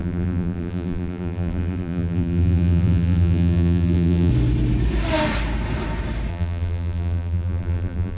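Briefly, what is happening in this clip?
Car driving along a road, heard from inside the cabin: a steady engine and tyre hum.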